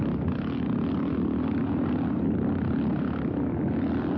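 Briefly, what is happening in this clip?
500cc scrambles motorcycle engines running hard at racing speed, a steady, unbroken drone.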